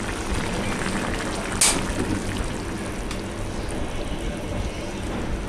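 Chicken and mung dal curry bubbling in a pot on the stove, with one sharp knock about one and a half seconds in.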